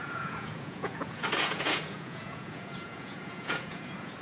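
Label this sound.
rooster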